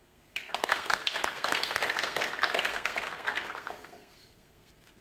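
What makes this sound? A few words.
applause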